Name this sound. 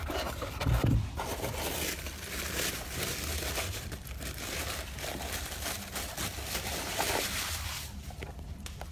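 plastic bag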